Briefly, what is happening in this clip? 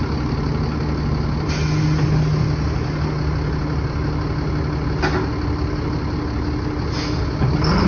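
Freightliner M2 rear-loader garbage truck's diesel engine idling, revving up and back down a few times as the New Way Viper body's hydraulic packer cycles, with a hiss at each cycle. Bins and trash bang and clank against the hopper throughout.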